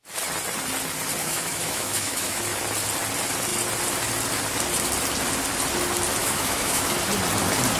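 Steady rain-like hiss that fades in right at the start and slowly grows louder, with faint low tones now and then underneath.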